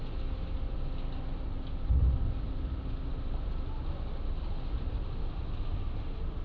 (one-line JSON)
{"title": "Berlin, Plänterwald, Spree - winter evening ambience", "date": "2018-02-09 18:35:00", "description": "place revisited on a winter Friday evening. No sounds from coal freighters shunting, but the busy concrete factory\n(SD702, MHK8020 AB)", "latitude": "52.49", "longitude": "13.49", "altitude": "23", "timezone": "Europe/Berlin"}